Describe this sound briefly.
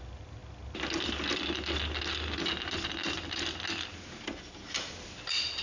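A screwdriver turning out small screws from the fuser unit of a Brother HL-1110 laser printer: scraping and clicking of the bit in the screw heads, with scattered light clicks and clinks of metal and plastic being handled.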